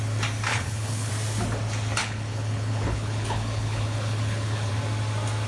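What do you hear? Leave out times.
Haas VF-2SS CNC mill's high-speed spindle whining with several steady tones.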